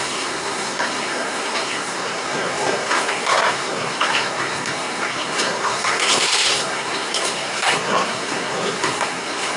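Scattered light clicks and clinks of chopsticks and a spoon against a ceramic ramen bowl as toppings are set in, with a short run of quick taps about six seconds in.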